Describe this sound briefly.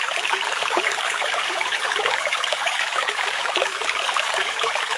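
Shallow stream flowing over stones, a steady light rushing and trickling of water with little deep rumble.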